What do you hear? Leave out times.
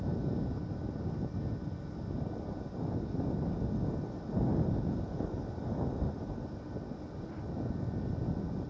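Wind buffeting the microphone.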